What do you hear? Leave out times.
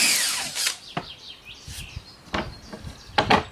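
Cordless drill boring a hole through a white board, running at steady speed with a constant whine.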